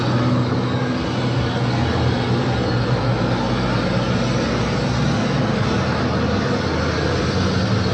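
A vehicle engine runs steadily at low speed close by, with a low, even hum, as the vehicle under the mock tank rolls slowly along.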